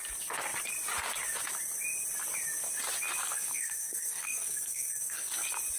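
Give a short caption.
Forest evening ambience.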